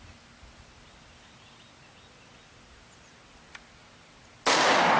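A single shot from a Springfield Armory XDs 3.3 subcompact .45 ACP pistol firing a 230-grain +P Federal HST round, sudden and loud about four and a half seconds in, its report echoing and dying away slowly. Before it, only a faint outdoor background.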